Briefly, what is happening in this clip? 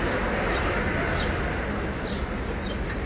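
Outdoor street background.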